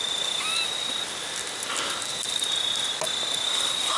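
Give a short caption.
Crickets chirring in a steady high-pitched trill, with scattered faint clicks and rustles.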